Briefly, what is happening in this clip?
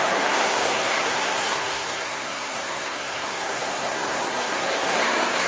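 Surf washing on the beach with wind buffeting the microphone.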